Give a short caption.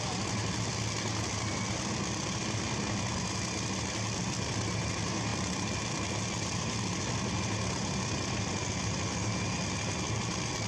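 An engine running steadily at idle, with no change in pitch or level.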